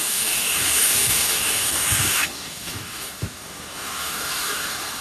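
Long draw on a vape device: a steady hiss of air drawn through the mod for about two and a half seconds. A softer hiss of breath blowing out the vapour follows about four seconds in.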